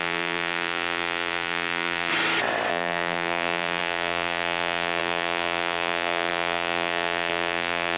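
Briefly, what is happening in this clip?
Motorcycle engine held at a steady 3500 rpm, one even set of engine tones.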